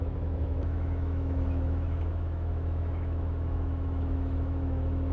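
Kubota four-ton compact excavator's diesel engine running steadily as the machine swings its arm and grabs a log with its hydraulic thumb.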